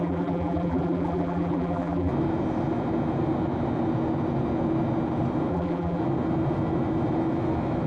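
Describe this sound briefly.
Boeing 737-800's CFM56-7B turbofan engines heard from inside the cabin over the wing in flight: a loud, steady drone with a low hum.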